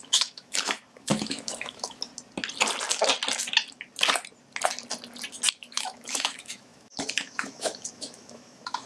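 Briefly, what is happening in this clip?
Hands squeezing and kneading a foamy slime of clear slime mixed with a fizzing bath bomb. Wet squishing comes with many irregular sharp pops from trapped air bubbles bursting, and with a few longer squelching spells.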